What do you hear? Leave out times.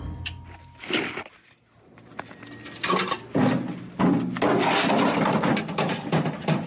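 Maytag dryer drum being handled and set back into the cabinet: a couple of sharp clicks, a brief gap.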